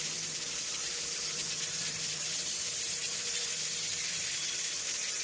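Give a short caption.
Welded-pipe production line machinery running: a steady hiss with a low hum that swells now and then, and a faint thin whine.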